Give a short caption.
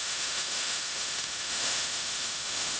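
A chicken thigh frying in oil in a non-stick frying pan: a steady sizzle with a few faint ticks and spatters.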